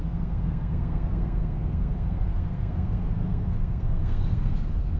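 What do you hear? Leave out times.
Isuzu Erga city bus's diesel engine running under way, heard from the driver's seat as a steady low drone over tyre hiss on a wet road; the engine note changes a few times as it pulls along.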